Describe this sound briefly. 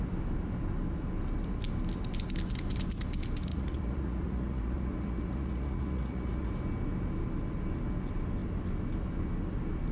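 Steady low drone of a ship's machinery, with faint steady whining tones on top.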